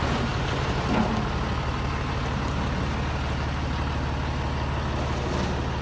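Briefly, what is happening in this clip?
Scania T113 concrete mixer truck's 11-litre six-cylinder diesel engine idling steadily.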